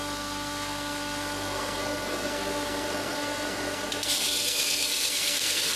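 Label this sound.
disc sander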